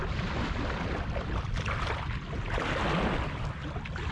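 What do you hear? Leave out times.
A hooked bass splashing at the surface of shallow water as it is reeled in to the bank.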